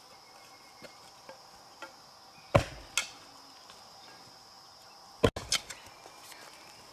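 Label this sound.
digging tool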